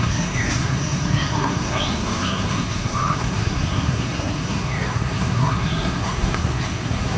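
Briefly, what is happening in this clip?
Outdoor forest ambience.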